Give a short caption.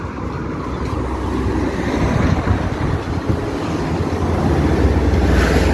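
Outdoor street noise with wind on the microphone.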